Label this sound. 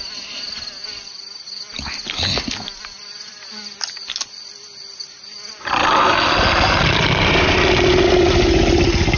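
leopard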